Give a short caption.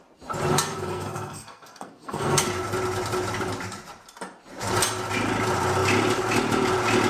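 Vintage Polaris snowmobile's two-stroke twin-cylinder engine firing up on freshly rebuilt carburetors.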